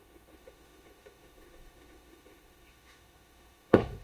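Liquor trickling faintly from a bottle into a metal jigger, then a single sharp knock near the end as the glass bottle is set down on the counter.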